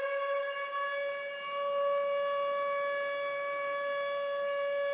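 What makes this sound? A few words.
siren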